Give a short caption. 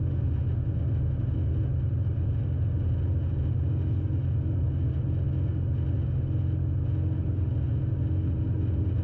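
Demolition derby car's engine idling steadily, a loud, even low rumble heard from inside the stripped-out cabin.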